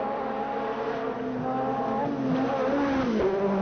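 Group B rally car engine running hard at high revs on a gravel stage. Its note holds steady, then drops in pitch near the end as the car passes close.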